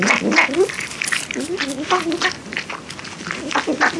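An animal calling in quick, short, repeated yelps, several a second, easing off around the middle and coming back strongly near the end.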